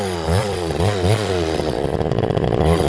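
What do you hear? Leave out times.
P41S two-stroke chainsaw with an enlarged reed block opening and a bored-out Tillotson HS147D carburettor.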